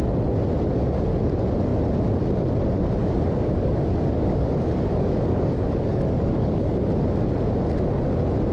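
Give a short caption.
Steady low rumble of wind and road noise from a motorcycle cruising at speed, picked up by a camera mounted on the bike.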